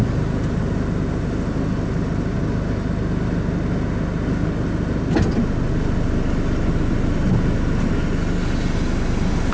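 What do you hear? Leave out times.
Off-road vehicles on a muddy track.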